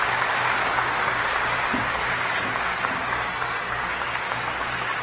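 Church congregation applauding, the clapping slowly fading.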